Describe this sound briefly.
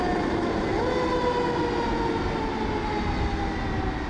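A 2014 Spartan Gladiator fire engine runs loudly as it pulls out to respond.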